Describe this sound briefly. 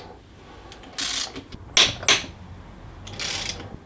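Ratchet wrench clicking as tight crankcase bolts are undone.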